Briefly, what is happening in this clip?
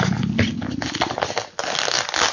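Plastic carrier sheet and painter's tape crinkling and crackling as they are peeled off a dried gold leaf skin.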